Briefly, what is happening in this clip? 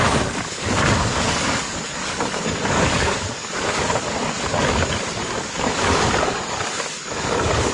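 Large plastic tarp crinkling and rustling in repeated bursts as it is hauled and heaved over a frame, over a steady high insect drone.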